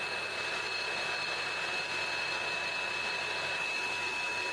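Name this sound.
metal lathe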